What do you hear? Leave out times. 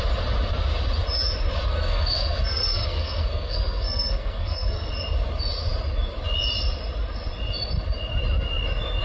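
Rear wagons of a car-carrier freight train rolling away round a curve: a low rumble that fades, with short high-pitched wheel squeals coming and going.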